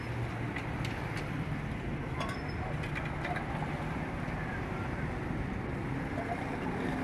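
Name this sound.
traffic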